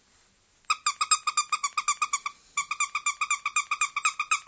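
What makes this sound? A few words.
squeaky toy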